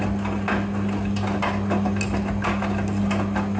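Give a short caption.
Midea front-loading washing machine's drum motor turning the drum in one long wash tumble, a steady low hum with scattered clicks and knocks from the tumbling laundry.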